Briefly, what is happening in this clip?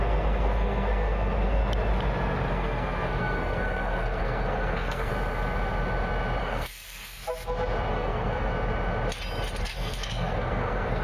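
EMD GP38-2 diesel-electric locomotives' two-stroke V16 engines idling with a steady hum and whine.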